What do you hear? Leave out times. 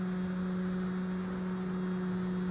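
Motor and propeller of a radio-controlled Air Tractor model plane, heard from a camera on board.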